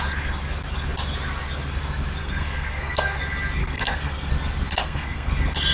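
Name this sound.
computer mouse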